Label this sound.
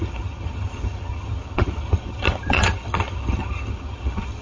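vehicle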